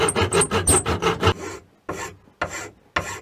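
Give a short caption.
Walnut wood being worked by hand.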